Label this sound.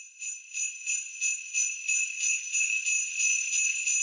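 sleigh bells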